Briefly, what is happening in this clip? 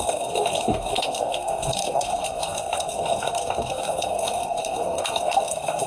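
Underwater ambience picked up by a submerged camera: a steady hum with constant faint crackling and clicks.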